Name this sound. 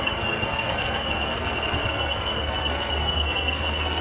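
diesel locomotive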